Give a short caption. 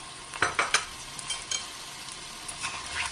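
Cornflake-coated idli pieces deep-frying in hot oil in a cast-iron pan: a steady sizzle and bubbling, broken by a few sharp taps and clinks.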